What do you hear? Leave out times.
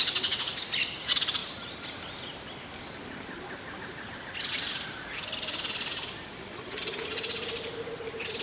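Steady, high-pitched insect chorus, with scattered short rustles and scratches in dry leaf litter from a nine-banded armadillo rooting for food, and occasional brief chirps.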